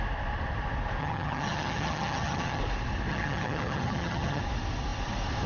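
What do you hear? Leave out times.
Loud, steady wind rush on the microphone of a road bike descending at speed, with a steady whine underneath.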